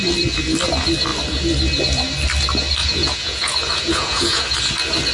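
Chewing and mouth sounds of someone eating oily pig head skin: irregular clicks and smacks at no steady rhythm.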